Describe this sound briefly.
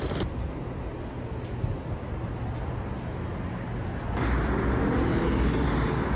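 Low, steady rumble of a moving vehicle, made of several clips cut together, with a few short clicks and knocks in the later part.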